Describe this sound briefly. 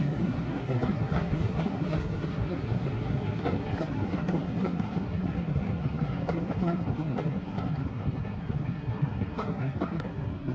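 Two steam locomotives, an S&D 7F 2-8-0 and a Black 5 4-6-0, double-heading a passenger train past at close range and working hard with rapid exhaust beats.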